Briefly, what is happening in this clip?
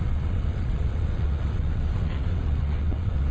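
Truck engine running steadily at a constant speed, a low even drone, powering a truck-mounted tree spade.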